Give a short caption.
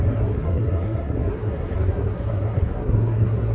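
Steady low rumble inside a moving gondola cable car cabin as it rides up the cable.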